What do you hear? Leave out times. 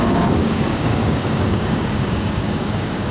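Sport motorcycle engine running under way over rushing wind and road noise.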